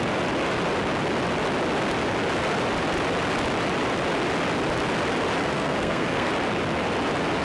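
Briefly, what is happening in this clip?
Microlight trike's engine running steadily in flight, mixed with wind rushing over the microphone; very loud and unchanging throughout.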